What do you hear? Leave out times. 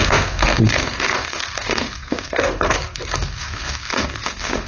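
Plastic parcel wrapping and packing tape crinkling and tearing as the package is cut and pulled open by hand, with irregular crackles throughout.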